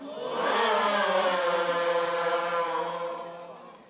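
A man's voice singing a qaswida into a microphone, one long held note that swells up early on and fades away near the end.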